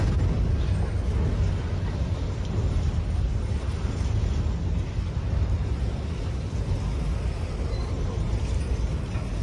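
Empty covered hopper cars of a freight train rolling past on the rails: a steady low rumble of steel wheels on track, with a faint click or two from the wheels.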